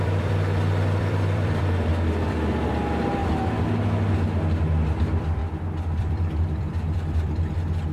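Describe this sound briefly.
1969 Chrysler Newport's 383 big-block V8 starting from cold.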